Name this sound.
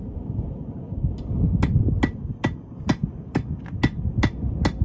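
hammer on anvil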